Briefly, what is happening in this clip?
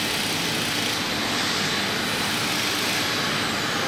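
Steady mechanical hum and noise of a running CNC machine, with one steady low tone running under it.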